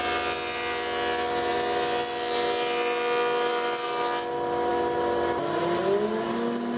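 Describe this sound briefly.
Combination jointer-planer running with a steady whine and a hiss.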